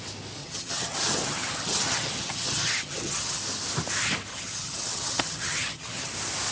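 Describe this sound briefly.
Hands rubbing firmly along a leg through denim jeans during a massage: repeated swishing strokes of palms on the fabric, one after another.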